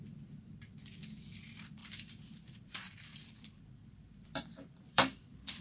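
Scissors cutting a length of gold hot-foil film from the roll: faint crinkly snips of the thin metallic film, then two sharp clacks near the end.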